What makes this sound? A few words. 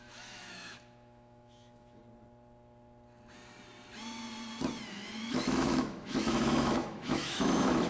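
drill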